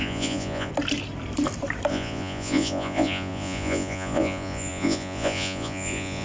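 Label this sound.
liquid pouring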